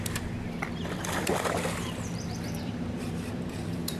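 Handling noise from a baitcasting rod and reel while a hooked walleye is played in: a few sharp clicks and knocks, and a louder rustling burst about one and a half seconds in, over a steady low hum. A bird gives a quick run of falling chirps near the middle.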